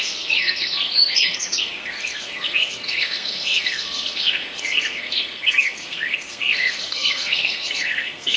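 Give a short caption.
Songbirds chirping and trilling, many overlapping calls.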